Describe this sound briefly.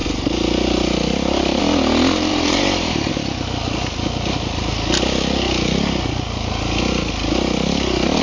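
Dirt bike engine running while riding a dirt trail, its revs rising and falling again and again with throttle and shifts.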